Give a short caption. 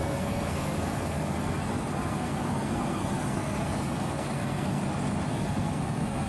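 Claas Lexion 7500 Terra-Trac combine harvester running while harvesting barley.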